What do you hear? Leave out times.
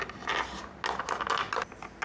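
Hard plastic toy figures tapped on a tabletop to make walking steps.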